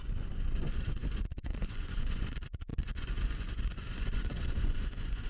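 Steady riding noise of a Hero XPulse 200 motorcycle on the move, picked up by a lavalier mic on the rider: a low rumble of engine and wind, with no let-up.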